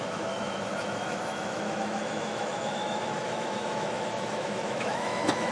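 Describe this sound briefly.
Pratt & Whitney PT6A turboprop engine of a DHC-6 Twin Otter winding up during engine start as its propeller comes up to speed, heard from the cabin: a steady rushing noise that slowly grows louder, with faint whines rising in pitch.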